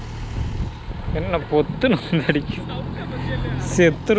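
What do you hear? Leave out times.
People talking in short spurts of speech, over a steady low hum that runs throughout.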